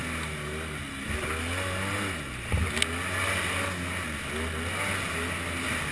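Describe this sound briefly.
Polaris Sportsman ATV engine running under way, its pitch rising and falling with the throttle.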